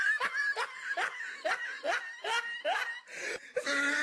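Loud high-pitched laughter in short falling bursts, two or three a second, breaking into a long held squeal near the end.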